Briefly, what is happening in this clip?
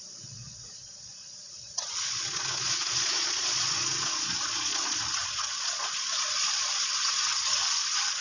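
Raw chicken pieces frying in hot oil with sliced onions in a pan.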